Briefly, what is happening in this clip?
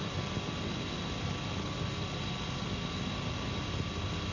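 Steady hum and hiss of an old analog tape recording.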